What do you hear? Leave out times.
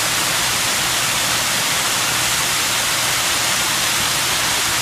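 Steady hiss of falling water from a waterfall cascading down a rock face, even and unbroken.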